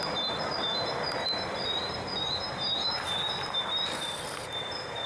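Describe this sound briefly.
Small woodland birds chirping: a steady run of short, high, repeated notes, with a few faint clicks.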